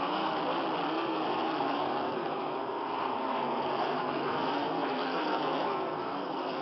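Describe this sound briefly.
Several dirt-track sprint cars' V8 engines running at racing speed in a continuous loud drone. The pitch wavers up and down as the cars pass and work the throttle.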